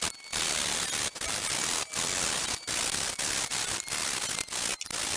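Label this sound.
hand sanding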